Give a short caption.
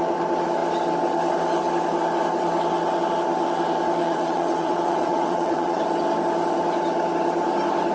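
Shoe repair finishing machine running steadily, its motor and spinning sanding drums and brush wheels giving an even hum.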